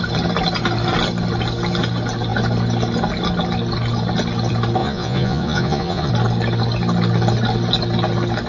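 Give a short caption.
Water bubbling steadily in two glass tabletop bongs as vapour is drawn slowly through their percolators, over a steady low hum.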